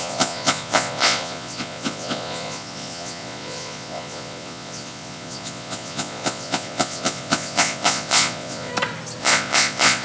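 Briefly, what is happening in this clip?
Farrier's hammer driving nails through a horseshoe into a horse's hoof: two runs of quick, sharp taps.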